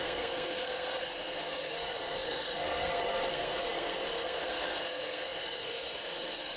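Spindle gouge cutting a spinning wooden spindle on a wood lathe: a steady shaving hiss from the cut over the lathe's steady running tones.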